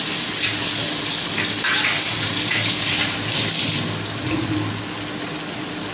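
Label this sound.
frying food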